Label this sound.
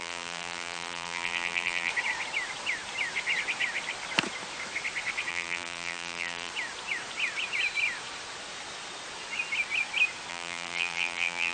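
songbird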